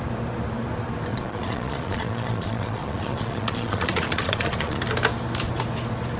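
Typing on a computer keyboard: a run of irregular light key clicks, busiest from about half a second in until near the end, over a steady low hum.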